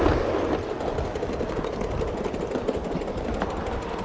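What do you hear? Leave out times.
A Gauge 1 model train running on garden railway track, its wheels and wagons rattling and clicking over the rails.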